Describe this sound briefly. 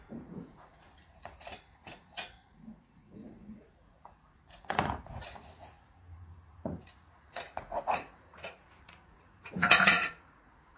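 Metal parts of a mini USB desk fan and hand tools being handled during disassembly: irregular small clicks, clinks and scrapes.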